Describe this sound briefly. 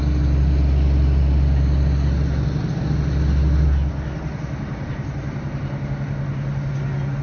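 Inside a ScotRail Class 156 diesel multiple unit on the move: the underfloor Cummins diesel engine drones under power.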